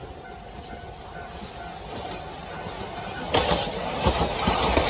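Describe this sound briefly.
Kintetsu electric train approaching and passing, its wheels clattering over the rail joints. The rumble builds.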